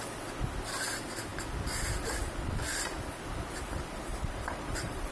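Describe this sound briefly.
Fingers scraping ground masala paste from the inside of a steel mixer-grinder jar.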